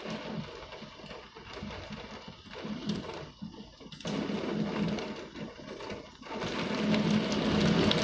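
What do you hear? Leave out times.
Heavy rain driven by wind against a window, heard from inside the room.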